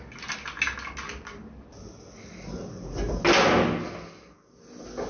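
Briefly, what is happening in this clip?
Door handling.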